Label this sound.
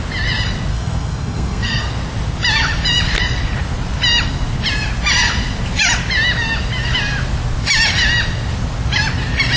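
birds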